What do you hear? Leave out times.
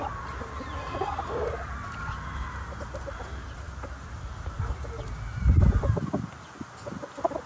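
Roosters in a yard.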